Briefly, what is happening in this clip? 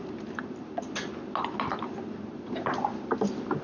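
German shepherd puppy mouthing and gnawing a hard Himalayan yak-cheese dog chew: irregular clicks and scrapes of teeth on the rock-hard chew, hesitant rather than steady, over a faint low hum.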